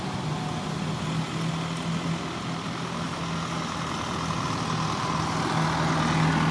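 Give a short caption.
A motor vehicle's engine runs with a steady low hum.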